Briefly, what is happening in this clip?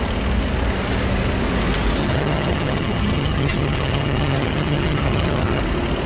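A steady low background rumble, like distant traffic, with a few faint clicks and taps from handling wires and a small toggle switch as a wire is connected.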